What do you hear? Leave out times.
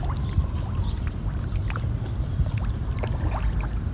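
Water splashing and sloshing as a packed school of fish thrashes at the surface competing for scattered food, with many small irregular splashes.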